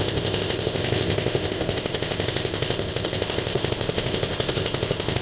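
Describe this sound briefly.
Single-cylinder diesel pump-set engine running steadily with an even, rapid firing beat while it drives an irrigation water pump, a thick jet of water gushing and splashing from the outlet pipe.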